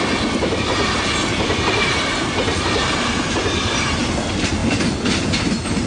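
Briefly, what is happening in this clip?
Electric-hauled passenger train passing at speed.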